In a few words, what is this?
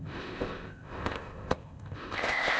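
chainsaw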